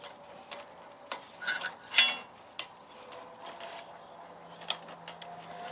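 Scattered light clicks and knocks of hand tools and metal parts being handled as a small-engine carburetor is worked loose from its mounting studs, with one louder knock about two seconds in.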